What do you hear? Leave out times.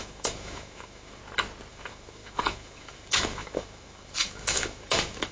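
Close-up chewing of a cheese-filled Wiener sausage.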